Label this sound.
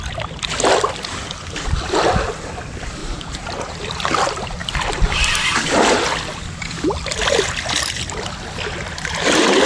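water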